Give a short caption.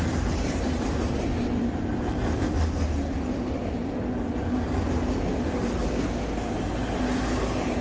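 Autorack freight cars rolling past at close range: a loud, steady rumble of steel wheels on the rails with a constant low hum.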